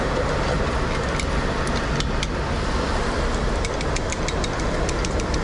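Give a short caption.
Commercial kitchen during service: a steady, dense rumble of background kitchen noise.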